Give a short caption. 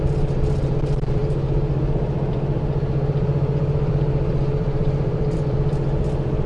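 Semi truck's diesel engine droning steadily, heard inside the cab, as the heavily loaded truck climbs a long grade.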